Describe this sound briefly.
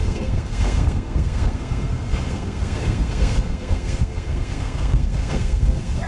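Strong wind buffeting the microphone on the bow of a fishing boat under way, with the rush of water along the hull underneath.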